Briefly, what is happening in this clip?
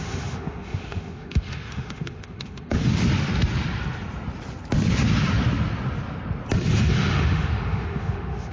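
Aerial firework shells bursting one after another, about nine sharp bangs at uneven intervals. Each bang trails off in a long rolling rumble.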